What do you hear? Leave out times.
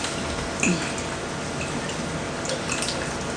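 Scattered light clicks and clinks of forks and spoons against plates and bowls during a meal, over a faint steady room hum.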